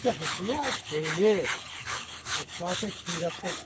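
Knife blades scraping over the gas-singed skin of a pig carcass in rapid, repeated strokes, cleaning off the scorched hair and skin. Voices talk in the background.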